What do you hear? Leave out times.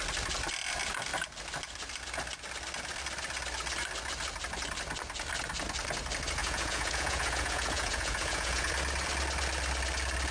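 Motorized rickshaw's engine running steadily.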